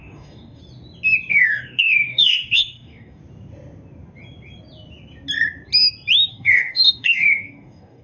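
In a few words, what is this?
magpie-robin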